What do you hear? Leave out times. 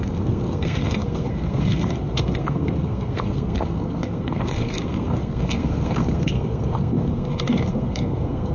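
Japanese pond turtles biting and crunching food pellets: irregular small clicks and crunches, some louder than others, over a steady low background hum.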